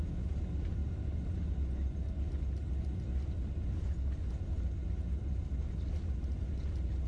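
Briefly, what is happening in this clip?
Airliner's jet engines at takeoff thrust with the wheels rumbling on the runway, heard inside the cabin during the takeoff roll: a loud, steady deep rumble with faint steady whining tones above it.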